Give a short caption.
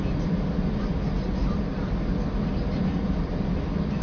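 Steady low rumble of a car driving slowly, engine and tyre noise heard from inside the cabin, with faint scattered ticks.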